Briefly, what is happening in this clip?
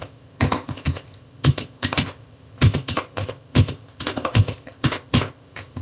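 Keys being typed on a computer keyboard in short, irregular bursts of clicks with brief pauses, as hex byte values are keyed into a machine-language monitor.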